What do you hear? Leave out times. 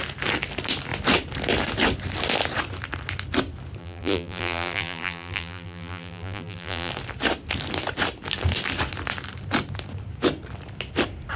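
Hands squeezing, stretching and pressing glossy slime mixed with small beads, making sticky crackling clicks. The clicks come in bursts.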